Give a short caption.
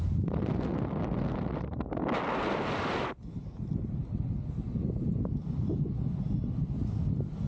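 Airflow buffeting the camera microphone during paraglider flight: a steady low rumble.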